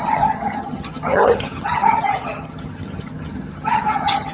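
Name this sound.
dog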